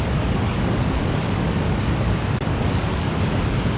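Loud, steady rush of water pouring over a dam in monsoon flood.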